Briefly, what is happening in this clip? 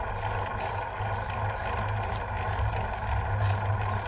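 Steady rumble of wind and road vibration on a bicycle-mounted camera as a road bike climbs.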